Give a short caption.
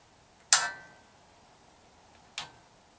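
Piezo spark igniter on a gas water heater's control valve clicking sharply about a dozen times at an uneven pace, some snaps with a brief metallic ring, as it is pressed to light the pilot.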